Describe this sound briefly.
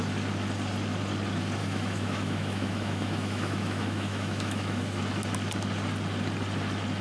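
Reef aquarium equipment running: the pumps give a low, steady hum over a soft wash of moving water, with a few light clicks.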